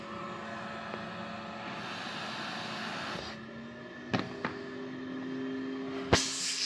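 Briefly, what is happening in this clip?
Commercial floor vacuum running steadily with its hose sealed onto a plastic cola bottle.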